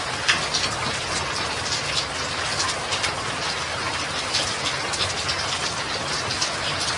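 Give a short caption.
Steady rain falling on a wet, puddled walkway: a continuous even hiss dotted with many small drop ticks and splashes.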